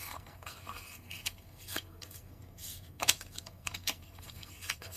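Cardstock being handled and folded by hand: soft paper rustles and scattered small clicks, with one sharper click a little past the middle.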